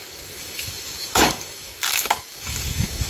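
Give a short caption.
Firewood being chopped on the ground with a long-handled tool.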